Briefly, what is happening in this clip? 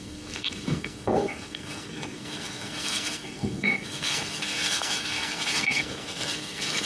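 A few sharp clicks and knocks as painting materials are handled.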